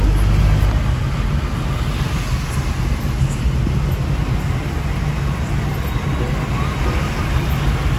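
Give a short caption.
Steady engine and tyre noise of a car being driven at speed, heard from inside the cabin as a low, even rumble.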